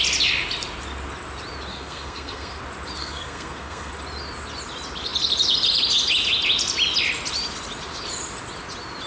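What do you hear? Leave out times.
Forest birdsong.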